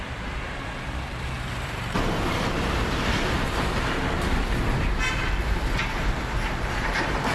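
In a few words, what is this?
truck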